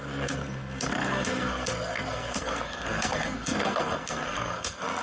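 Two Beyblade Burst spinning tops whirring in a clear plastic Beyblade stadium, with irregular sharp plastic clacks, about two a second, as they hit each other and the stadium wall.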